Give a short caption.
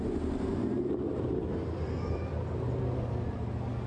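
Dodge Charger engines running as the cars creep by at low speed, a steady low rumble.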